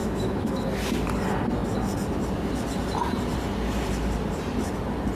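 Marker pen writing on a whiteboard: scratchy strokes and small taps of the tip against the board, over a steady low hum.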